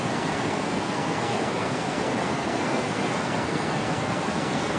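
Steady rushing of a waterfall and the rapids below it, an even, unbroken wash of water noise.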